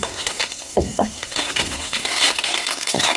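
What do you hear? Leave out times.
Rustling and clicking as gear is handled on a bamboo floor.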